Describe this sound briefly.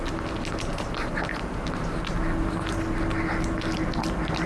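A Chihuahua chewing a home-dried, crispy duck knee-cartilage treat: irregular crunches and sharp cracks as its teeth break the hard pieces.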